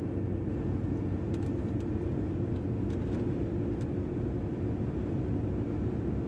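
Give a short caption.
Steady road and engine noise heard from inside a truck's cab at highway speed.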